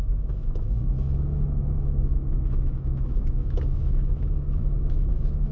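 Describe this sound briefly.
A car driving, its engine running under a steady low rumble of road noise.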